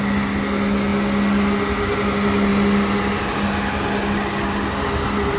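Steady low drone of running machinery, one unchanging hummed tone with a fainter overtone above it, over a general outdoor noise with wind rumbling on the microphone.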